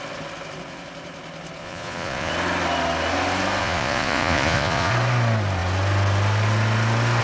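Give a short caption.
UAZ-469's four-cylinder petrol engine revving under load as the vehicle pulls through mud and over sand mounds, its pitch rising and falling.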